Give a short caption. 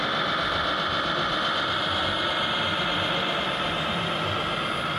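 A radio-controlled model MAN tipper truck's electric drive whining steadily and loudly as the truck moves.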